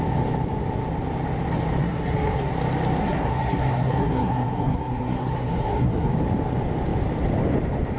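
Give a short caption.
Go-kart's small engine running steadily while the kart drives laps, heard from on board with wind and road noise, the engine's pitch wavering slightly through the corners.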